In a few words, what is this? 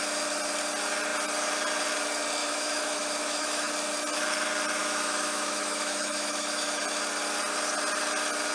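belt sander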